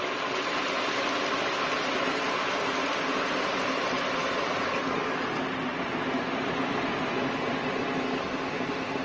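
Chicken wings frying in an electric deep fryer: the hot oil sizzles and bubbles steadily under the closed lid, with a faint steady hum beneath.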